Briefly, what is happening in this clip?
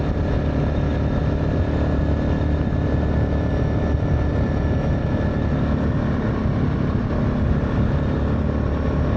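ATV engine running at a steady cruising speed while riding along a trail, with tyre and wind noise mixed in.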